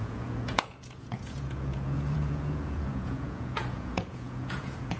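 Archery shooting: a few sharp knocks of a bowstring being released and arrows striking targets. The loudest comes about a second in and others near the end, over a low steady hum.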